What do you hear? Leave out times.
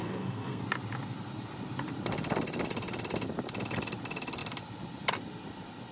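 Workshop power-tool noise.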